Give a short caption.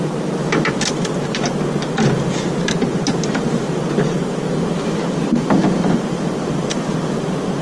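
Honeybees buzzing in a steady hum around an opened hive, with scattered sharp clicks and knocks from the hive being worked.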